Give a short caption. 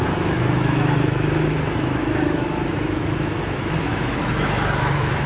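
City street traffic, motorbike engines running and passing.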